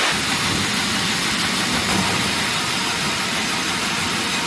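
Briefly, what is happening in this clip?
Automatic sawmill multi-saw line running as a log is fed through its band and circular saws on a chain conveyor: a steady, hissing machine noise that swells louder a few times.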